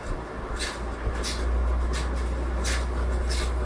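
Pen writing on lined notebook paper: a series of short scratchy strokes, about one every 0.7 seconds. A low steady hum comes in about a second in.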